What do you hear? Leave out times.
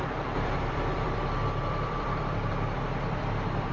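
Caterpillar C7 diesel engine of a Sterling L8500 truck idling steadily, heard from inside the cab.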